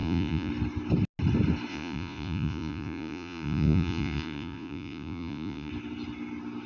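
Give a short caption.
Rice combine harvester's engine running steadily with an even hum.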